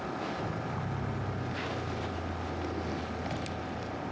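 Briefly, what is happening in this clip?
Steady mechanical drone.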